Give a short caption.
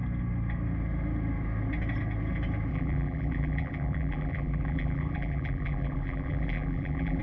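A UTV engine running steadily as the vehicle is driven, its pitch shifting a few times.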